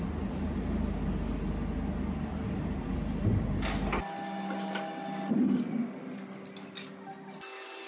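Electric potter's wheel motor running with a steady low hum and a few light clicks. About four seconds in, the sound changes abruptly: the low hum drops out, leaving fainter steady tones.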